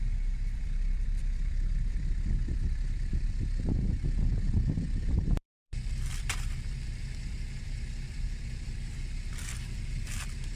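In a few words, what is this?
car engine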